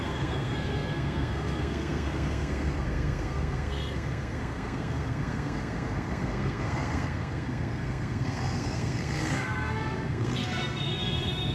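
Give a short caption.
Heavy stop-and-go road traffic: a steady low rumble of car, bus and motorcycle engines with horns honking again and again, sometimes several at once.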